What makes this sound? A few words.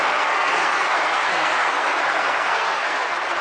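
audience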